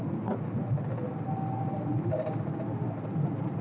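Cabin noise inside a 1987 VW Fox 1.6 automatic on the move: a steady low drone of engine and road. A single click comes about half a second in, and a faint thin whine holds for about a second in the middle.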